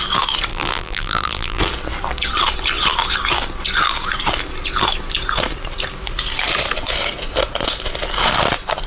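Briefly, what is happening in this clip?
Crushed ice being bitten and chewed in a continuous run of crisp crunches, heard very close up on a clip-on microphone.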